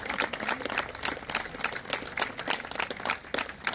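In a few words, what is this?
applause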